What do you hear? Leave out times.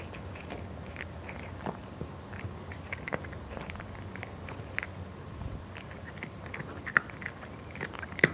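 A cat eating crunchy food: irregular crunches and small clicks of chewing.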